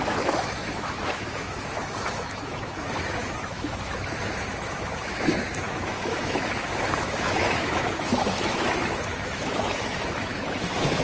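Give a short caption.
Small waves lapping on a dark gravel lake shore.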